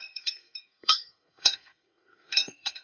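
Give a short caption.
Steel trap stakes being hammered in, a series of sharp, ringing metal-on-metal clinks at uneven spacing.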